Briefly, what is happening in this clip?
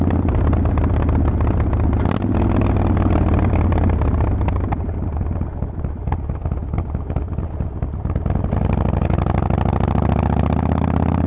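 Harley-Davidson Forty-Eight's 1200 cc V-twin running through a Vance & Hines aftermarket exhaust while riding.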